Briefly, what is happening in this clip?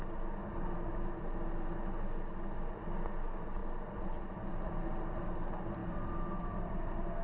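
A car driving along a road: steady engine and road noise, the engine pitch rising gently a few times, with a few sharp clicks.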